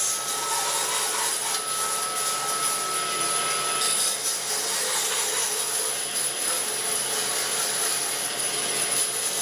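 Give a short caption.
Band saw running and cutting through a wooden block, the blade's steady whir mixed with the rasp of wood being sawn.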